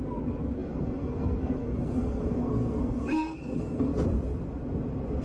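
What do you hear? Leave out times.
Diesel railcar running through a tunnel, heard from inside the cab: a steady engine drone and wheel rumble, with occasional clicks as the wheels pass over rail joints.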